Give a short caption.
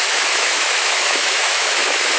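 Shallow stream rushing over rocks in a small cascade, a steady, even rush of water. Three brief pitched sounds rise above it.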